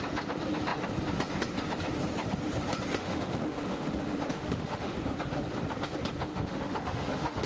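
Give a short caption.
Steam-hauled passenger train running along the track, heard from a carriage window: a steady rumble with the wheels clicking over the rail joints.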